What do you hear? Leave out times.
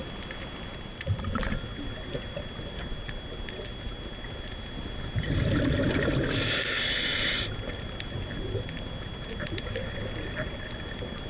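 Scuba diver's regulator breathing heard through an underwater camera.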